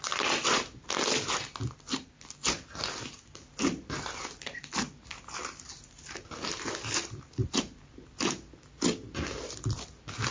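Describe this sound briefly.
Hands squishing, folding and pressing a large lump of thick slime mixed with foam beads, making irregular squishes, pops and crackles.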